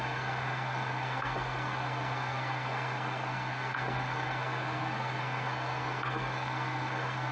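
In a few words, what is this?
control knob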